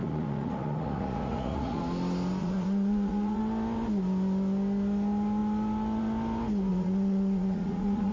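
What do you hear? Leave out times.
Saker RAPX race car's engine heard from inside the cockpit under hard acceleration.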